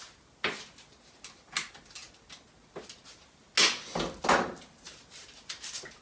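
Cookie scoop clicking and knocking against a plastic mixing bowl and a baking tray while scooping and dropping portions of dough: scattered light clicks, the two loudest knocks a little past halfway.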